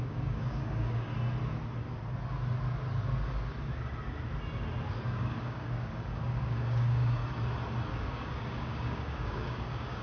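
Steady low hum and rumble of an aerial cable-car cabin running along its cable, heard from inside the cabin. It swells briefly about seven seconds in.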